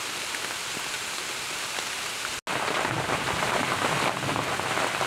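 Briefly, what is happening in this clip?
Rain falling steadily on trees and grass.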